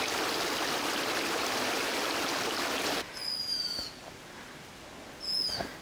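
Shallow rocky stream running over stones in a steady rush of water that cuts off about three seconds in. Then come two short, high, downward-sliding bird calls about two seconds apart.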